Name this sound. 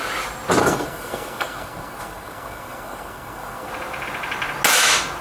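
air rifle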